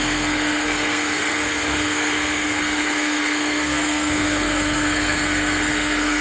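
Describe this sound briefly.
CNC router spindle cutting 4 mm aluminium sheet: a steady hum at one constant pitch over the hiss of the cut.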